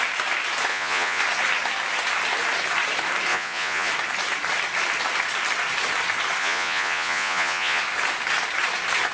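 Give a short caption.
A theatre audience applauding steadily, a dense sustained clapping.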